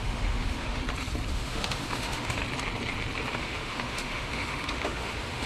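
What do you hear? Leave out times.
Mountain bike being ridden along a rough trail: wind rumbling on the microphone.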